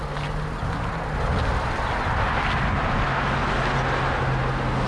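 A motor vehicle's engine running nearby: a steady low hum that drops a little in pitch about halfway through, over outdoor traffic noise.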